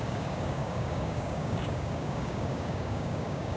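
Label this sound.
ocean waves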